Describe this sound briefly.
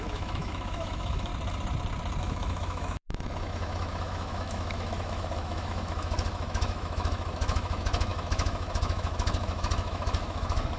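Swaraj 744 FE tractor's three-cylinder diesel engine running steadily with a low, even beat.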